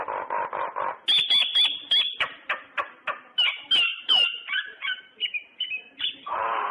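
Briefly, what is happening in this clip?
Common myna singing: a rapid, varied run of whistles, harsh chattering notes and clicks with hardly a pause.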